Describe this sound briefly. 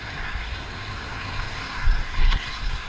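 Pronar 82SA tractor's diesel engine running steadily while pulling a cultivator.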